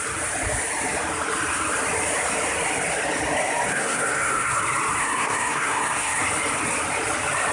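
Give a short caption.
Waterfall cascading down over rocks: a steady rushing of falling water.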